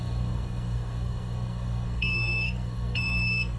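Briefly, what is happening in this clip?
Two short hisses of freeze spray.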